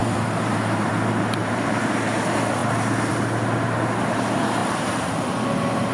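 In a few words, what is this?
jet airliner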